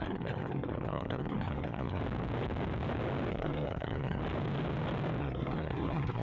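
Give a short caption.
Heavy wind buffeting the camera's microphone while riding a bicycle: a loud, steady rumble with no break that covers everything else.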